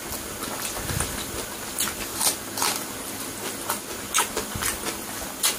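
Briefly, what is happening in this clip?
A person chewing a mouthful of watered rice (panta bhat) eaten by hand.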